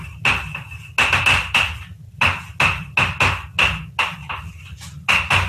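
Chalk writing on a blackboard: an irregular run of short, sharp chalk taps and strokes, about two or three a second, as words are written out.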